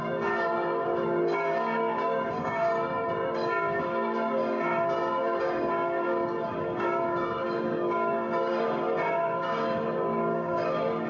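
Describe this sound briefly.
Church bells ringing together: a full peal of several bells from a church tower, struck over and over, their long ringing tones overlapping without a break.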